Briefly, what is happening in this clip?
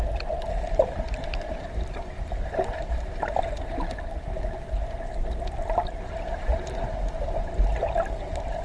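Underwater sound: water bubbling and gurgling with scattered sharp clicks and crackles over a steady hum.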